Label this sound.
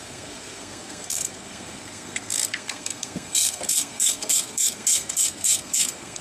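ratchet wrench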